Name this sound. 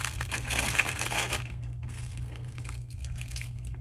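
packaging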